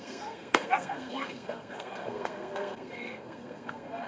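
A single sharp pop of a pitched baseball striking the catcher's leather mitt, a little under a second in, over background voices.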